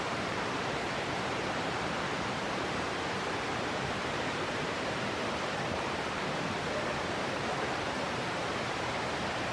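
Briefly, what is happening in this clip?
A steady outdoor rushing noise in a bamboo forest, even and unchanging throughout.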